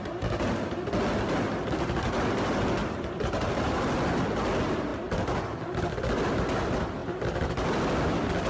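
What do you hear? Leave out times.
Toyota Supra MK4's 2JZ inline-six held at high revs with a rapid, unbroken string of loud exhaust bangs and crackles, and smoke or flame coming from the exhaust.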